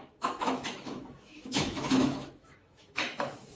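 Steel kitchen vessels being handled: a few short clattering knocks and scrapes, the loudest about one and a half seconds in.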